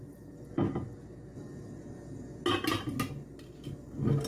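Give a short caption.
Kitchenware being handled on a counter: a glass plate and a clear plastic tub knocked and set down in a handful of sharp clinks and knocks.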